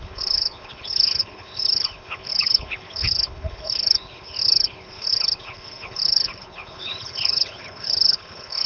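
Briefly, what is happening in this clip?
An insect chirping steadily in the grass.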